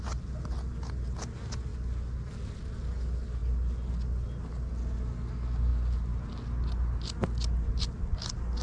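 Dwarf honey bees buzzing around a freshly cut open wild comb, with many short passes close by, thickest near the end, over a steady low rumble of wind on the microphone.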